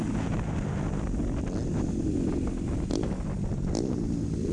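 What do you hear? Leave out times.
Onboard sound of a KTM Duke motorcycle being ridden: its single-cylinder engine runs with wind noise on the microphone, and its pitch rises and falls as the bike slows.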